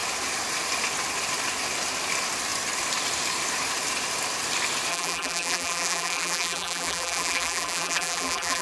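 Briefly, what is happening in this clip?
Steady rain falling on a corrugated roof: a dense, even patter of drops on the sheeting.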